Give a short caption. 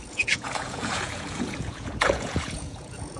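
Water splashing in several short bursts as a hooked sheepshead thrashes at the surface near the boat.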